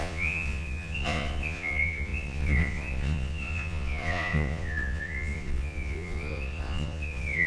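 A boy whistling a wandering tune: one clear note that slides and steps up and down, with no words.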